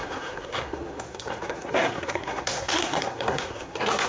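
Metallised plastic wafer pouch crinkling and crackling in irregular bursts as its zipper lock is pulled open by hand.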